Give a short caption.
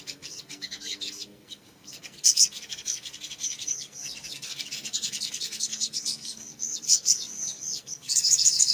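Olive-backed sunbirds singing: rapid, high, chattering trills and chirps in repeated bursts.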